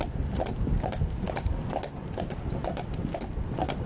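A Friesian horse's hooves clip-clopping on a tarmac road at a walk, about four hoofbeats a second, over a low rumble.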